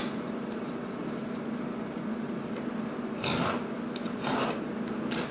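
X-Acto craft knife drawn along a ruler, slicing a strip of duct tape in half on a cutting mat: a few short scraping strokes, about three, four and five seconds in.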